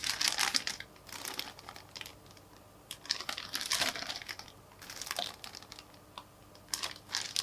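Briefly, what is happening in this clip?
Clear plastic bags around model-kit runners crinkling as they are handled, in several separate bursts of rustling with short pauses between.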